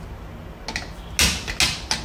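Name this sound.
coffee grinder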